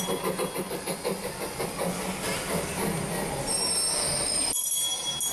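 A trackless kiddie train ride running, giving out a steady train sound. About four seconds in, the low rumble drops away and some high thin tones come in.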